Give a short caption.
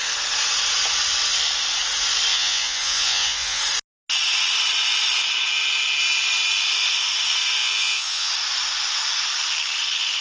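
Handheld angle grinders cutting and grinding leaf-spring steel, a steady, loud, high grinding noise from the disc on the metal. The tone of the grinding changes a few times.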